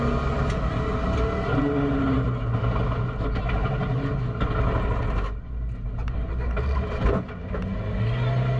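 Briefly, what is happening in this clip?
Rally car engine heard from inside the cockpit at speed, its pitch climbing and falling again and again through gear changes.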